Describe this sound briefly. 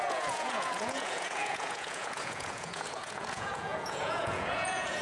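Sounds of a youth basketball game in a gym: a basketball bouncing on the hardwood court, with many voices of players and spectators calling out over each other, echoing in the large hall.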